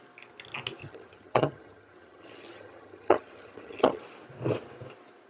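Hard plastic doll parts clicking and knocking as the snap-on dress and shoes are pulled off a plastic Minnie Mouse dress-up figure and set down on a table: a handful of short, irregular clicks.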